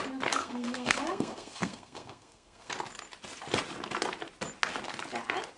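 Clear plastic zippered toiletry pouches crinkling and rustling as they are pushed into a hard-shell suitcase and the fabric packing cubes around them are shifted, a string of short sharp crackles and rustles.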